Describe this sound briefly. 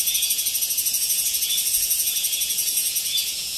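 Insects calling in a summer forest chorus.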